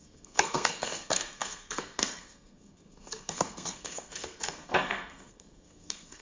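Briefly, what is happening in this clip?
A deck of tarot or oracle cards being shuffled by hand.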